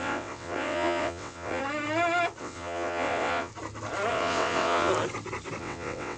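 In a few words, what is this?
puppy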